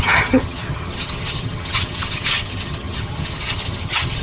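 Gift wrapping being pulled and torn off a small, tightly wrapped package, heard as short scattered crinkles and rips.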